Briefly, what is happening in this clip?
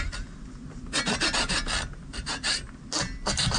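Small fine-toothed hand saw cutting into a small wooden carving blank held in the hand: faint, quick back-and-forth rasping strokes in several short bursts.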